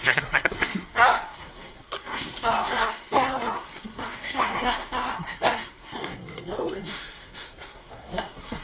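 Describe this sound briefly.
Two dogs play-fighting.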